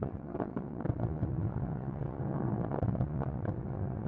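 Aerial fireworks bursting in rapid succession: many sharp cracks over a continuous rumble of bangs.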